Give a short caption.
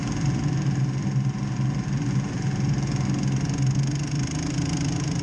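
Snowdog tracked snow tractor's single-cylinder petrol engine running at a steady speed while the machine travels over snow, with small rises and dips in engine speed.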